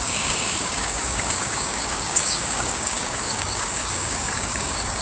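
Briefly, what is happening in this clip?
Autumn crickets singing in a steady chorus: a continuous high-pitched shrill with a fast pulsing trill below it, over a soft even hiss.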